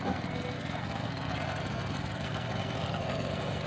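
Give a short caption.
Engine of a homemade circular sawmill running steadily, its blade cutting through a mahogany log.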